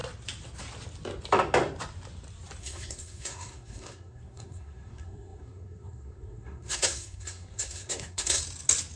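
Scattered knocks and clicks of hand tools being handled against a walnut board and wooden workbench, with two louder knocks about one and a half seconds in and a cluster of clicks near the end. A steady low hum runs underneath.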